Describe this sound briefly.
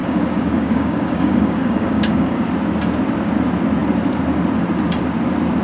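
Steady low drone of unseen background machinery, with scattered faint metallic clicks as a small set screw is worked by hand into its threaded hole in the rusty end housing of an antique Allis-Chalmers electric motor, not yet catching its threads.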